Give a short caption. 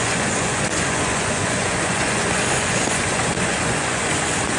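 Steady rain falling, with scattered sharp drop clicks.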